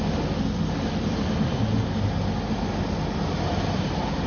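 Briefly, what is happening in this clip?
Regional passenger train running along single track, heard from inside the carriage: a steady low rumble of wheels and running gear.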